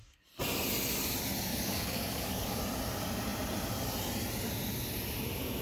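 Hot-air balloon's propane burner firing: a short blast, a half-second pause, then a long steady burn that stops abruptly.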